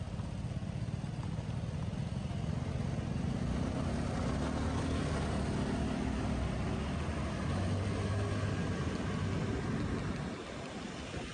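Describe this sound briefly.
Riding a motor scooter in city traffic.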